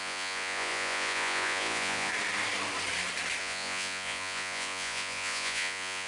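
Scissors cutting through a paper pattern along a drawn line: a soft, steady rasp of the blades through the paper, with a few sharper snips in the second half.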